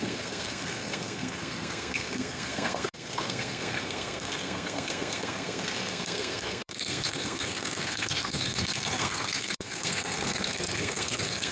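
Rain falling with a steady hiss. From about six and a half seconds in it grows louder and crackly as drops splash into standing floodwater. The sound cuts out for an instant three times.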